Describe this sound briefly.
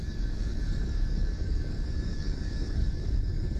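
Ultralight trike in flight: a steady engine drone buried in heavy low wind rumble on the microphone.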